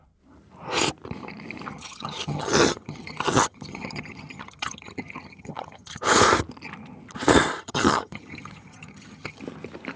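A person eating oven-baked spaghetti with several loud slurps of the noodles, with quieter chewing between them.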